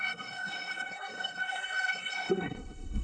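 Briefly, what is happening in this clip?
Mountain bike disc brakes squealing in a steady high-pitched tone as the brakes are held on a snowy descent.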